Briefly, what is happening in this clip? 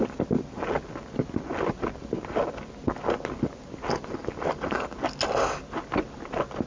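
Close-miked eating: meat bitten and pulled off a stewed rib bone and chewed with wet mouth sounds.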